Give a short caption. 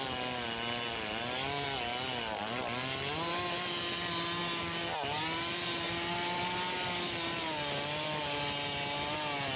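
Stihl MS 381 two-stroke chainsaw cutting at full throttle through the trunk of an old teak tree, its pitch sagging and recovering again and again under load.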